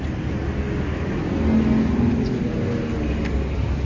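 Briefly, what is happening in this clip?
Road traffic on the street: a steady low rumble.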